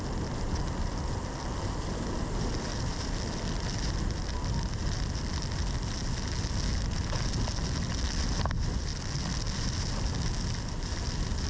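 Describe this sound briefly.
Heavy wind-driven rain beating steadily on a car's windshield and body in a severe thunderstorm, with strong wind, heard from inside the car.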